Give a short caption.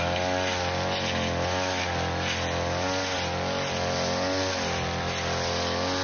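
42cc backpack brush cutter running at high speed while its blade cuts through thick grass. The engine's pitch wavers slightly up and down as the load on the blade changes.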